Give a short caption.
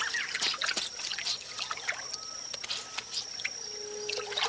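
Caiman splashing and thrashing in shallow water while snapping at fish, in about ten irregular bursts of splashing, with water dripping and trickling between them. A thin, high, steady tone runs in the background and breaks off now and then.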